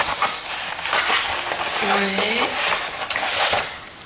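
Rustling and crinkling of paper and cardboard, with many small scrapes and taps, as hands rummage through a cardboard box. A brief murmur of voice comes about two seconds in.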